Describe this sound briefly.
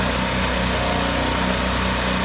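Small engine running steadily at a constant speed, an even hum that doesn't change.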